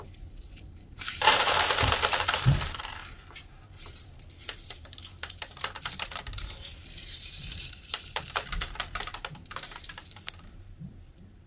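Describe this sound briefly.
Cotton-candy slime topped with blue beads being squished and pulled by hand in a plastic cup: soft crackling, rustling and many small scattered clicks of beads.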